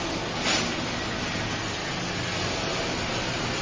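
Steady background noise of a workplace, a hiss with a faint low hum, with one short click about a second in.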